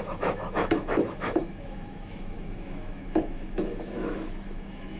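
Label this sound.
ladle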